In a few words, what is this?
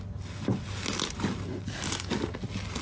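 slime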